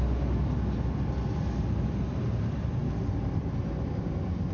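Caterpillar C13 ACERT inline-six diesel engine of a 2009 NABI 40-SFW transit bus running steadily, a low rumble heard from inside the bus.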